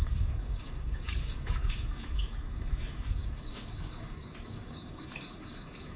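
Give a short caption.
Steady, high-pitched chorus of night insects.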